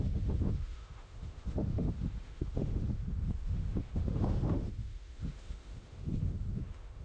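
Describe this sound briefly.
Wind buffeting the microphone.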